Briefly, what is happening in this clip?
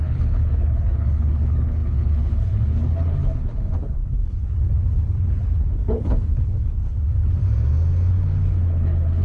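Dodge Ram 1500 conversion van driving on a snow-covered road, heard from inside the cab.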